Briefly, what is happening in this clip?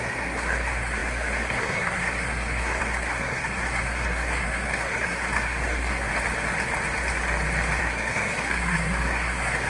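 Meditation soundscape: a steady rushing, water-like noise over a low hum that pulses in a slow, regular beat, with faint low tones rising out of it now and then.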